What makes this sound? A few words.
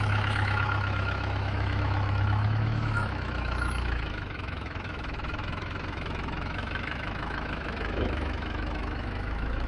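car engine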